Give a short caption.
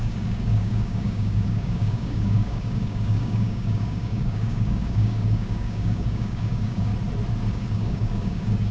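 A steady low rumble with a faint hum, unchanging throughout.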